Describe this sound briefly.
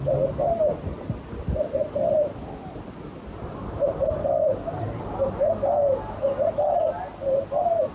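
Spotted dove cooing.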